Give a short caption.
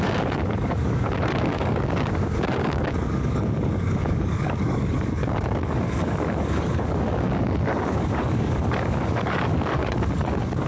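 Loud, steady wind rushing over the microphone of a moving vehicle, mixed with road and engine noise.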